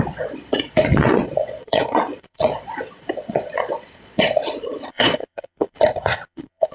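Footsteps of a hiker walking down a dirt and leaf-litter forest trail, irregular scuffs and crunches, with one sharp knock about five seconds in.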